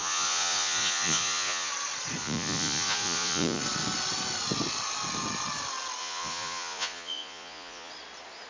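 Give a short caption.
Electric drive motor and gearbox of a radio-controlled scale model truck whining steadily.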